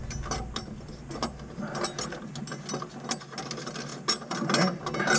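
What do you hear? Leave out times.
Rapid ratcheting clicks in several runs as a kitchen faucet's mounting hardware is tightened on its threaded shank.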